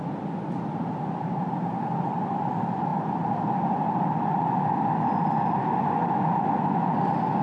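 Athens Metro train approaching through the tunnel, heard from the platform as a steady rumbling rush that grows gradually louder.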